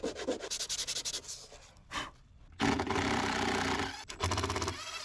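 Rapid back-and-forth scraping at old silicone on an aluminium boat transom for about the first two seconds. From about three seconds in, a cordless drill runs in two spells of about a second each.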